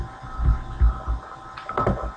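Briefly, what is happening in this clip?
Computer mouse clicking.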